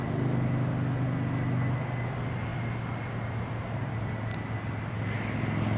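Jet airliner engines running: a steady low drone with a thin high whine, swelling again near the end. A brief high chirp about four and a half seconds in.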